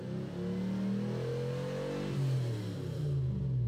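Toyota 1UZ-FE V8 engine held at about 3000 rpm with no load, its pitch rising slowly, then easing off and falling back toward idle over the last second and a half. On this gentle throttle it revs cleanly: the ECU's throttle-position idle-switch fault only makes it die when the throttle is stomped.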